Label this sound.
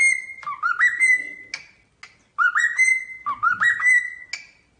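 cockatiel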